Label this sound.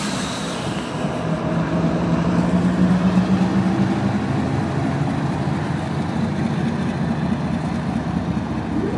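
diesel locomotive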